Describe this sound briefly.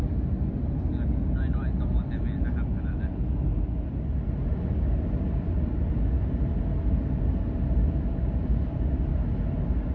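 Shinkansen bullet train running at speed, heard from inside the passenger car as a loud, steady low rumble.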